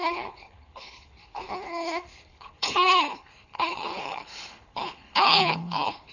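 Newborn baby fussing: about four short, wavering cries with pauses between them, the loudest a little past the middle and near the end. He is fussing for his pacifier.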